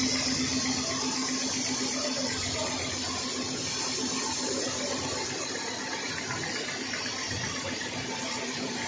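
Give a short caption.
High-speed nonwoven slitting machine running: a steady machine whir with a low hum and a thin high whine, as the nonwoven web runs over the rollers and is slit into strips.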